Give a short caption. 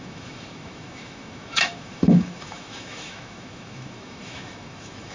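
Small screwdriver clicking and tapping against the thermostat adjusting screw and metal body of an electric iron, in scattered separate clicks.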